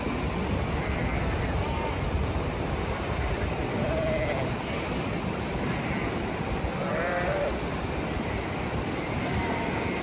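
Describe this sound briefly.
A flock of sheep on the move, with individual sheep bleating several times over a steady rushing background noise.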